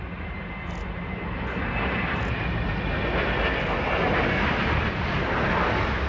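Jet engines of a Boeing 787-9 airliner on low final approach. A roar with a high whine over it swells as the plane passes, peaks about four and a half seconds in, then begins to fade.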